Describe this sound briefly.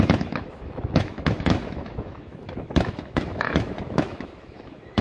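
Fireworks display: an irregular run of sharp bangs and crackling shell bursts, several close together at times.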